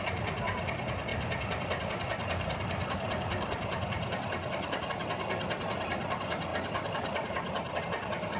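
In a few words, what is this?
crane engine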